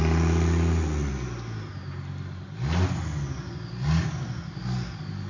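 Engine of a rear-engined tube-frame drag race car running as the car rolls slowly, blipped sharply twice about three and four seconds in and once more lightly near five seconds, then running steadily at low revs.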